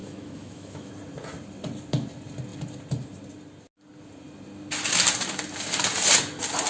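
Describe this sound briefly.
Soft pats and taps of hands shaping bread dough on a floured worktop.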